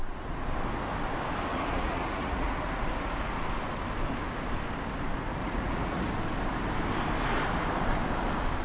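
A road vehicle passing on the road, its noise swelling to a peak about seven seconds in and then fading away.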